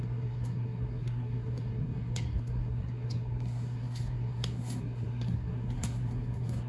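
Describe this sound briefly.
Light, irregular clicks and crackles of clear stencil transfer paper being peeled back from vinyl and handled, with an X-Acto knife pressing the stencil down, over a steady low hum.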